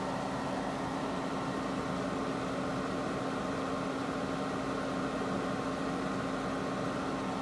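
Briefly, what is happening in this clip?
A small electric fan running steadily, a whirring hiss with a low steady hum under it. A few faint clicks come through.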